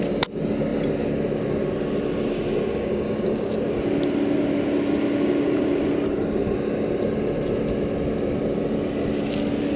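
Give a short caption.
An engine running steadily at idle.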